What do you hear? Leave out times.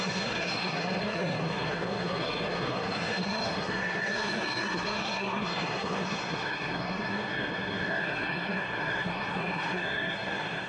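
Steam-hauled special train of DB class 01.10 locomotive 01 1104 rolling past.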